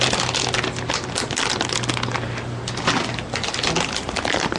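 Plastic bag of soft plastic fishing baits crinkling as it is handled, with irregular crackles and a louder burst of crinkling near the end.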